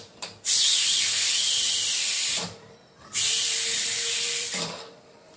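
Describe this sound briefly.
Steam hissing out of a stovetop pressure cooker as its weight valve is lifted by hand to release the pressure.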